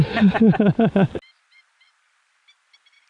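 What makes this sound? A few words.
birds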